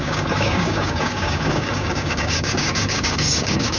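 Paper blending stump rubbing over a paper drawing tile in quick short back-and-forth strokes, smudging graphite into soft background shading. The strokes come faster and closer together in the second half.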